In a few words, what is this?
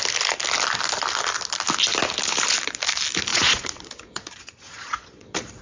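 booster pack wrapper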